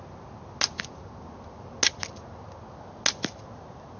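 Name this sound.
suppressed pistol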